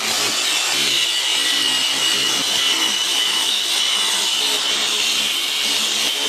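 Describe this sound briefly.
Electric machine polisher with a wool pad compounding oxidised aircraft paint.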